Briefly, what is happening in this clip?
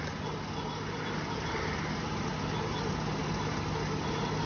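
Steady low background hum with an even hiss.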